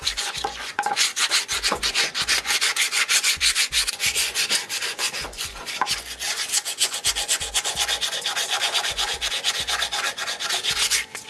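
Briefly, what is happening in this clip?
Sandpaper rubbed back and forth by hand along a wooden axe handle, in quick even strokes with a few short pauses.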